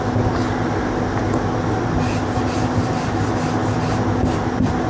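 Dauber tip of a Distress stain bottle rubbing along a paper strip, a faint scratchy scrubbing, with a few light taps about a second from the end.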